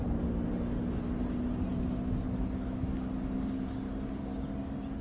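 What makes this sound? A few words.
engine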